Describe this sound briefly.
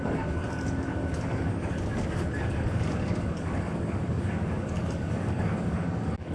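City bus cabin noise while cruising on a highway: a steady low engine drone with tyre and road rumble.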